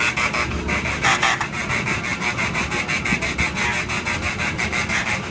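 Kiddie ride turning, with a rapid, even, rasping rattle that breaks off briefly near the end.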